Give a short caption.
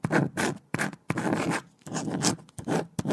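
A pen writing on paper.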